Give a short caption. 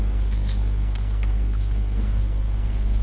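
Steady electrical hum with short scratching and rustling noises scattered irregularly over it.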